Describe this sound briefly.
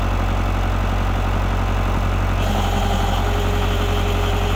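Massey Ferguson MF50E backhoe's Perkins diesel engine running steadily.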